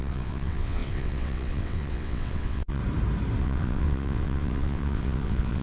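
Steady road and engine noise inside a moving car's cabin, heavy in the low end. It cuts out for an instant a little before halfway through.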